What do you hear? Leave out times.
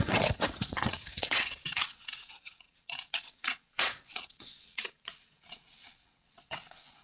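Plastic DVD cases being handled and moved about: an irregular run of clicks, taps and rustles.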